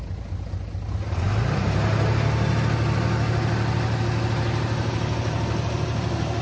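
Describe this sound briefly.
Diesel engine of earthmoving machinery working soil.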